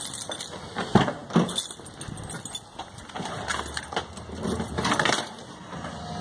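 Keys jangling, with irregular clicks and knocks from a Saab car's door being opened and someone climbing into the driver's seat. One sharp knock about half a second in.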